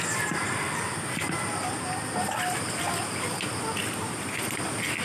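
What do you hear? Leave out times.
A metal fork clinking and scraping against a plate as fried chicken pieces are tossed with mayonnaise, in scattered sharp clicks.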